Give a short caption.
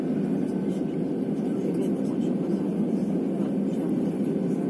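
Steady cabin drone of an Airbus A320-family jet taxiing, its engines at low taxi power with a faint steady whine. Indistinct voices in the cabin sit under the drone.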